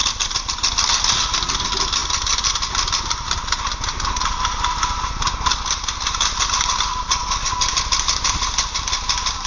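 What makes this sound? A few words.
footsteps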